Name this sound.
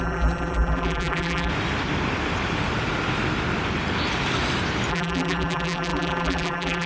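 engine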